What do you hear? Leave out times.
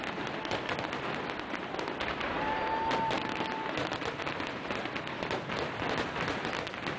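Aerial fireworks shells bursting in a dense, unbroken barrage of bangs and crackling.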